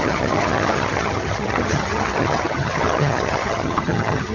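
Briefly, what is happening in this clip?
Muddy pond water splashing and churning as a seine net is dragged through it and the hybrid catfish trapped in the net thrash.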